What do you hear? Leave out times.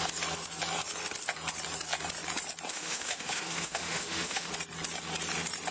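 Footsteps of a person moving fast over rough dirt, with the body-worn camera knocking and jostling at irregular intervals, over a steady low engine hum.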